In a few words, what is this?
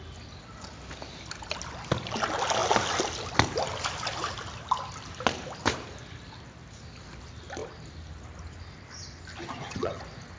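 water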